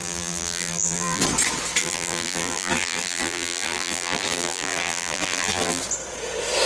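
A paper instruction leaflet being unfolded and handled, crinkling and rustling for about four seconds from about one and a half seconds in.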